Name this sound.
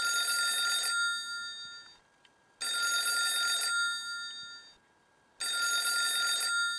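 telephone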